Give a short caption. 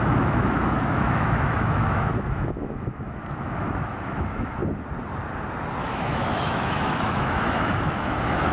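A Boeing 777-200's GE90 turbofans on final approach.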